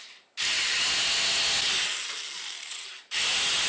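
A homemade cordless drill built from a 12 V gear motor, its twist bit boring into a white plastic sheet. It runs loudly in spurts, stopping briefly about half a second in and again just after three seconds, then starting up again each time.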